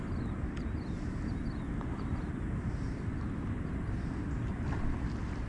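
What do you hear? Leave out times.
Steady low outdoor rumble.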